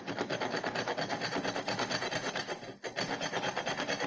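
Saw-back teeth on the spine of a hollow-handle survival knife rasping back and forth across a wooden stick in fast, steady strokes, with a brief pause about three seconds in. The teeth are scraping the bark away rather than cutting a notch.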